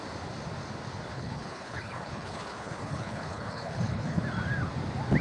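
Wind rumbling on the microphone over steady surf noise, the wind growing stronger about four seconds in. A few short rising-and-falling tern calls come through: one about two seconds in and two or three near the end.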